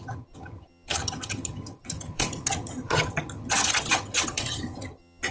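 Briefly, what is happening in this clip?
Plastic sticker packaging crinkling and clicking as it is handled, with scissors snipping through a package. The clicks come irregularly, with a couple of short pauses.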